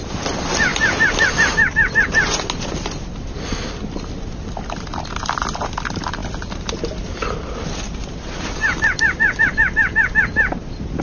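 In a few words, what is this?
bird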